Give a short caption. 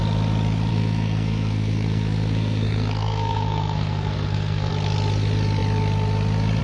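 A John Deere 5042D tractor's three-cylinder diesel engine running steadily under load while cultivating, heard from the driver's seat. The drone holds an even pitch and loudness throughout.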